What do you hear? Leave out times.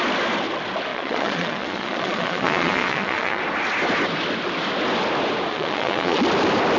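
Loud rushing and churning of rough sea water and spray around an open wooden whaleboat, with wind buffeting.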